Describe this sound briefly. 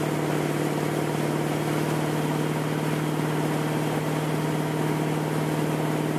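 Towing motorboat's engine running steadily at a constant pitch, with a steady rush of wake water beneath it.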